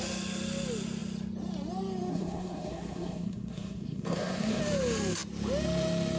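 Electric motors of a Huina RC excavator whining as the arm digs, dumps and swings: several whines that rise in pitch, hold, then fall away, each a second or two long, over a steady low buzz. There is one sharp click about five and a half seconds in.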